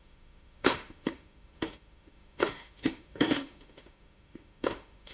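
Cheap handheld spot welder's pen electrodes firing on 0.4 mm metal strip: about eight short, sharp snaps at irregular intervals, each a weld pulse.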